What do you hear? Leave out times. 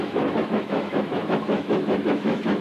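Small steam tank locomotive passing close by with a rapid, even beat.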